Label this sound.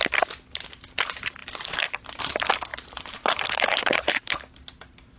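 plastic bag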